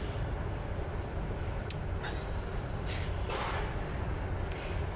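Steady low drone of distant factory machinery. Over it come a few faint ticks and a short rustling hiss a little over three seconds in.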